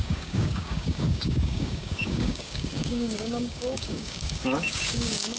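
American bison close up, snuffling and moving in the grass with scattered small clicks, and a few short wavering calls about halfway through and again near the end.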